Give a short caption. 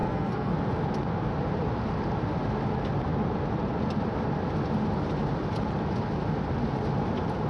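Car driving on a wet road, heard from inside the cabin: a steady low hum of engine and tyres, with a few faint ticks.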